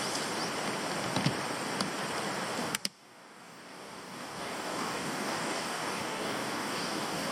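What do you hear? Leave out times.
Steady rush of river water flowing past a pebble bank.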